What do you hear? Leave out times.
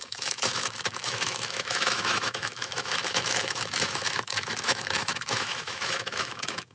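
Plastic poly mailer crinkling and crackling as it is handled and opened, with a few sharper snaps of the plastic.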